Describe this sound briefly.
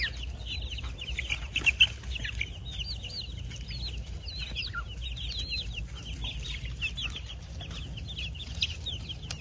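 A flock of baby chicks peeping: many short, high peeps overlapping without a break, each falling in pitch, with a couple of brief knocks.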